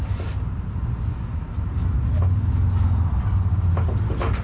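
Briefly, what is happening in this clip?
Irregular knocks and clanks of tools and metal parts being handled while a pickup's fuel tank is lowered and taken out.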